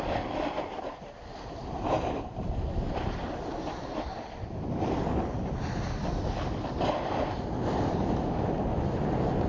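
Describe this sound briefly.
Snowboard sliding and carving down a groomed slope: a continuous rough scraping hiss of the board on the snow, swelling and easing with the turns, mixed with wind buffeting the camera microphone.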